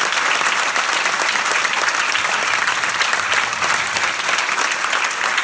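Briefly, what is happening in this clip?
Applause from a large crowd.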